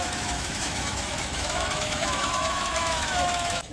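Pirate-ship swing ride running with riders aboard: a loud, steady rushing noise with drawn-out shouts from the riders rising and falling over it. It cuts off suddenly just before the end.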